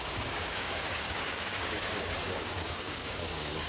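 A steady rushing noise, swelling slightly in the middle.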